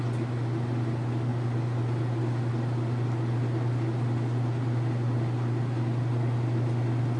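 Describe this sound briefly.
Kenmore top-loading washing machine in its spin cycle, the basket spinning with a steady low motor hum.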